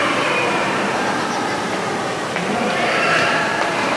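Ambience of a large, echoing museum hall: a murmur of distant visitors' voices, with two short sharp clicks past the middle and near the end.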